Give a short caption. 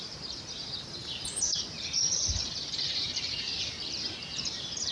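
Many small birds chirping together in a continuous, fairly faint high-pitched chorus.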